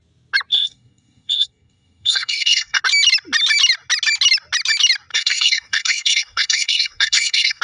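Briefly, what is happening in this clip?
Grey francolin calling: a few short single notes.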